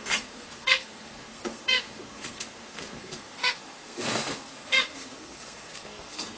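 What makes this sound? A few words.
finch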